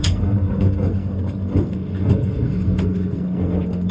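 Low steady hum with a few scattered knocks and clicks as rifles and gear are handled in a mock trench.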